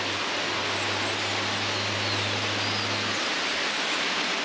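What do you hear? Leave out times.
Steady outdoor rushing noise.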